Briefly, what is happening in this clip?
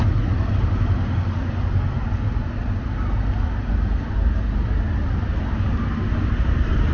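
Street traffic: motor scooter and auto-rickshaw engines running.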